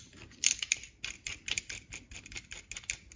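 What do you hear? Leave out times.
Vise-Grip locking pliers clicking and tapping against the steel differential case and shaft pin as they are set and clamped on: an irregular string of sharp metallic clicks.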